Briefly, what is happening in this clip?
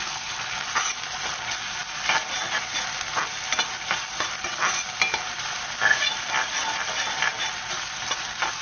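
Chopped onions and ginger-garlic paste sizzling in ghee and oil in a kadhai, with a spatula stirring and scraping across the pan again and again.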